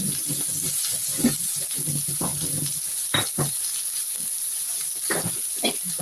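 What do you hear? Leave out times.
Shrimp and vegetables sizzling in a non-stick frying pan.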